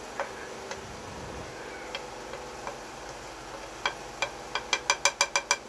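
Metal spoon clicking and tapping against a plate and bowl as ground spices are scraped off the plate into minced meat. A few scattered clicks, then a quick run of taps, about five a second, near the end.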